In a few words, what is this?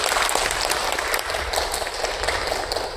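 applause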